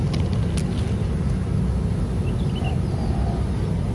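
Wind buffeting the microphone: a steady, choppy low rumble, with a few faint high chirps about halfway through.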